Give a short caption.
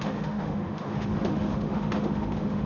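Ceiling fan running with a steady motor hum and rush of air, with faint scattered ticks over it.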